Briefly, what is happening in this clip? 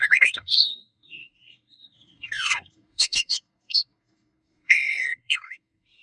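Oriental magpie-robin singing in short, loud phrases with pauses between them. It mixes clear whistled notes, some held and wavering, with harsh chattering calls.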